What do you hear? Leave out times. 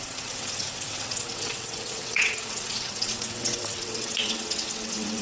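Tortang talong (an egg-coated eggplant omelette) frying in oil in a non-stick pan.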